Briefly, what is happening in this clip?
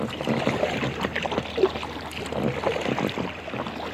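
Water lapping and splashing around the hull of an inflatable kayak under way on choppy water.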